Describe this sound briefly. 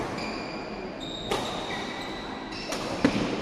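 Badminton rally.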